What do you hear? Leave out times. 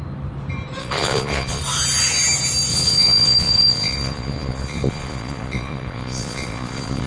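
A diesel-hauled Metra commuter train approaching, its low engine rumble growing steadily louder.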